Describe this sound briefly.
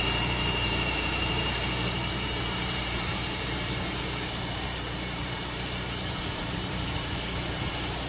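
Homemade band sawmill running steadily on its small engine while the band blade saws lengthwise through a birch log.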